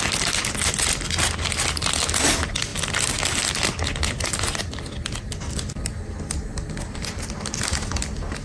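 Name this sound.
crinkling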